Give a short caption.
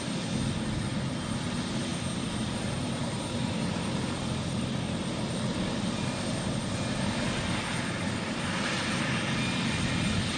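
Twin Allison C20F turboshaft engines of an AS355F2 Ecureuil 2 helicopter running on the ground with the rotors turning.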